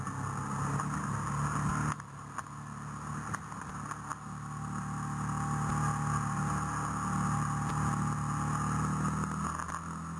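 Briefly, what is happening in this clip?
Off-road vehicle's engine running as it travels along a dirt track.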